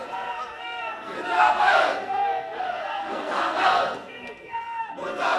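A large crowd of men shouting a slogan together with raised fists, swelling in three loud surges about two seconds apart.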